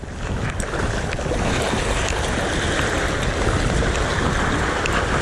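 Sea waves surging and splashing over a rock ledge, a steady rushing wash, with wind rumbling on the microphone.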